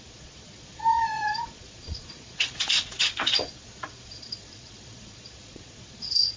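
A cat meows once, a short call of about half a second with a slight waver in pitch. It is followed by a quick clatter of clicks and knocks lasting about a second, and one sharp click near the end.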